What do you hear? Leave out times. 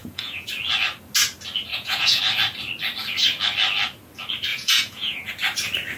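A budgerigar warbling and chattering: a long, unbroken run of rapid chirps and twitters.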